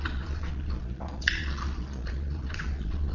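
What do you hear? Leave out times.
Close-miked mouth chewing of rice and baby squid, with small wet clicks and smacks and fingers picking through the food.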